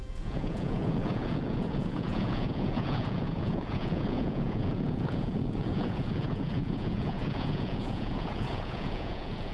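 Water rushing over the overflow weir of a lake that is full and spilling, mixed with wind buffeting the microphone. It is a loud, steady rush that starts about half a second in, as a voice cuts off.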